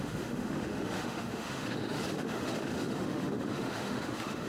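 Wind buffeting the microphone over moving river water, an even rushing noise.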